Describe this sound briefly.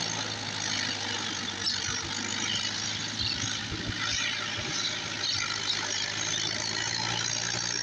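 Farm tractor's diesel engine running steadily while pulling a rotary tiller through the soil.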